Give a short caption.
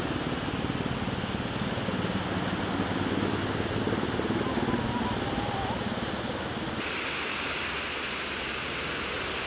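Shallow sea water washing and rippling over sand at the water's edge, a steady rushing hiss.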